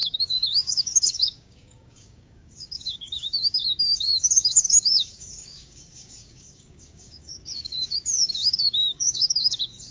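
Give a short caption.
Blerengan (cikrak daun), a small leaf warbler, singing in repeated bursts of rapid, high twittering.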